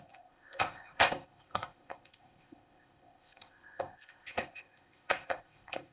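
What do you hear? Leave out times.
Small plastic parts of a toy train engine clicking and tapping irregularly as they are handled and fitted back together.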